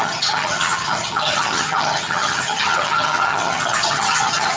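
Aquarium water trickling and bubbling in an irregular patter, over a steady low hum from the tank's running equipment.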